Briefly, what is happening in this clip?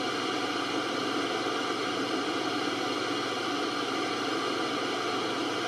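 Steady, loud hiss of static from a small RCA monitor's speaker, the noise an analog FPV video receiver puts out when it has no signal.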